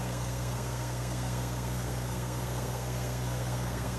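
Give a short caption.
Piper PA-28's piston engine and propeller running at steady power in flight, heard as a constant low drone inside the cockpit.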